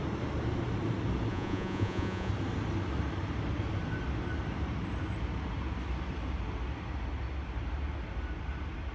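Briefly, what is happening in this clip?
Class 150 Sprinter diesel multiple unit running into the platform.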